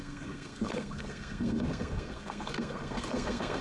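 Small boat running a fast creek current with water rushing around the hull, a faint steady hum from a Minn Kota electric trolling motor, and a few sharp knocks.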